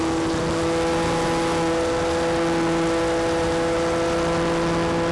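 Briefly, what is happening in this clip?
Electric motor and propeller of a PZL-104 Wilga RC foam model plane, a steady whine with wind rushing over the microphone.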